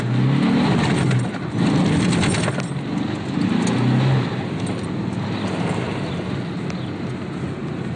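1993 Ford Ranger pickup's 3.0 L Vulcan V6 running, heard from inside the cab while the truck drives along a dirt track. The engine surges louder several times in the first half, then runs steadier and quieter, with light rattles throughout.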